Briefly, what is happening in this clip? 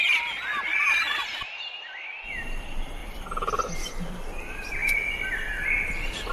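Several birds chirping and singing in quick, overlapping calls.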